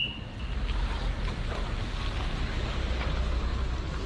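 A mountain bike getting under way on a wet road: steady rushing of wind on the microphone and tyre noise on wet asphalt. A short high tone sounds at the very start.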